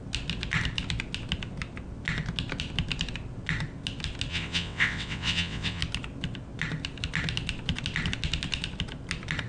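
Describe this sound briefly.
Touch-typing on an FMJ80 custom mechanical keyboard with lubed NovelKeys x Kailh Cream linear switches, an aluminium half plate and GMK keycaps.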